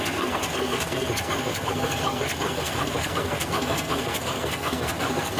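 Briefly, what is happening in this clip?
Old 18 HP black Desi diesel engine running steadily with an even exhaust beat, driving a mini flour mill by flat belt.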